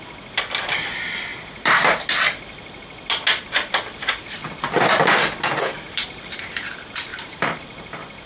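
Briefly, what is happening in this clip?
Metal sockets and hand tools clinking and clattering as they are picked out of a socket-set case: scattered clicks.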